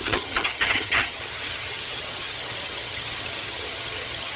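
Squid balls deep-frying in a wok of hot oil: a steady sizzling hiss, with a few sharp clicks in the first second or so.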